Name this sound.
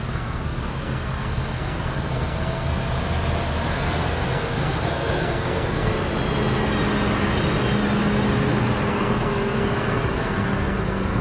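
tractor engine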